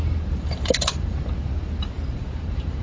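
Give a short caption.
A person chewing a chocolate-and-peanut candy bar.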